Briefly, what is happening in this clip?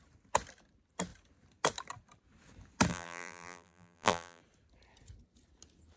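Axe chopping into the base of a small dry, dead-standing tree.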